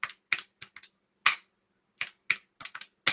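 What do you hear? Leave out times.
Keys being typed on a keyboard: about a dozen short, irregular clicks.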